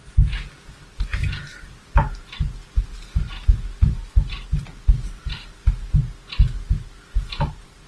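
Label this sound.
knocks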